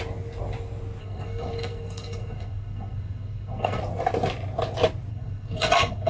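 Sharp VC-300FB front-loading VHS recorder ejecting a cassette: a click and a brief steady motor hum, then mechanical clunks of the loading mechanism as the cassette comes out of the slot, and louder clicks and knocks near the end as it is taken out by hand.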